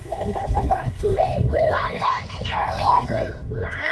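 Several boys' voices shouting and chattering together, with many voices overlapping from about a second in.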